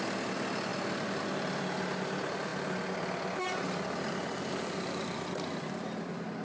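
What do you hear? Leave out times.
Caterpillar 950C wheel loader's diesel engine running while it holds a heavy compressor slung from its raised bucket.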